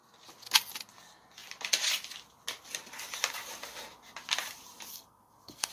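Sealed paper envelope being opened and a photograph in a clear plastic sleeve pulled out: paper and plastic rustling in short bursts, with a few sharp clicks, the sharpest just under a second in.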